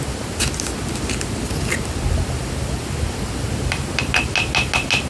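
Soft plastic squeeze bottle being squeezed as it pours thick slime: a quick run of about eight sharp clicks or pops, about five a second, starting about three and a half seconds in, with a couple of fainter ticks before.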